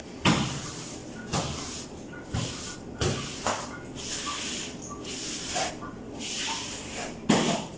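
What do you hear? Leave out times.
A long-handled cleaning pole with a cloth head wiping and scrubbing tiled shower walls: repeated swishing strokes, with several sharp knocks where the pole or its head strikes the tile.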